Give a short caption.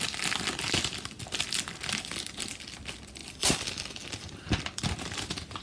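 Clear plastic shrink-wrap being torn and peeled off a DVD case, crinkling, with a few sharp clicks.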